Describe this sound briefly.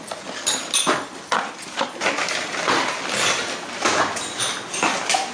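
Hand work with cardboard firework tubes in a fireworks workshop.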